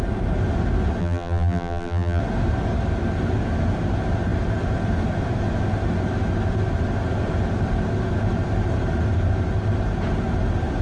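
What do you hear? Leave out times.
Electric train climbing steadily through a rock tunnel and snow shed, a continuous low rumble with a steady hum from the running gear and traction equipment.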